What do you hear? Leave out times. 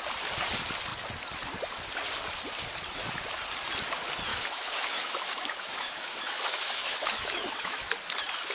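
Sea kayak moving through choppy sea: water rushing and splashing along the hull.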